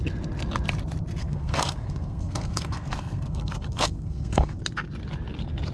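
Gloved hand digging in mud and oyster shell among mangrove roots to pull out ribbed mussels: irregular small crunches, clicks and scrapes of shell, with a few sharper ones about one and a half and four seconds in.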